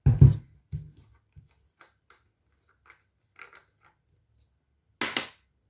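A plastic bottle of contact lens solution being handled on a table: a thump near the start as it comes down, then small clicks and plastic crackles as the cap is worked open, and a short, loud crackle about four and a half seconds in.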